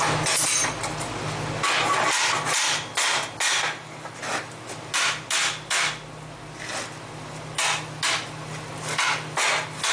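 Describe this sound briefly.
Hand hammer blows on red-hot square steel bar, bending it around a scroll jig on a steel workbench. The blows come in runs.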